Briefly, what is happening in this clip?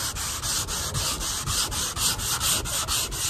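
Hand wet-sanding with 400-grit paper on a sanding block over a primed car roof, with steady back-and-forth rubbing and water running from a garden hose. This is block-sanding the primer flat.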